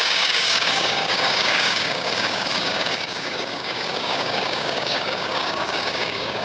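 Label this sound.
jet aircraft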